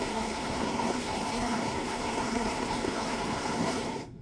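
Philips Carina 1200 superautomatic espresso machine's built-in grinder grinding beans for an espresso shot: a steady, a little loud grinding noise that stops abruptly near the end.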